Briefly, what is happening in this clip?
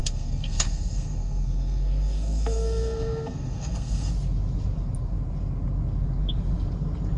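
Car interior road and engine noise while driving, a steady low rumble.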